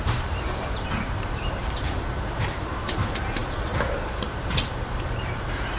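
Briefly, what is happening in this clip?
Background noise: a steady low rumble and a faint steady high tone.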